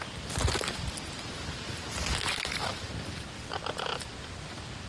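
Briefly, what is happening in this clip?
Green parakeets at a tree-hole nest giving a few short, faint calls, with wing flaps as one flies in to land.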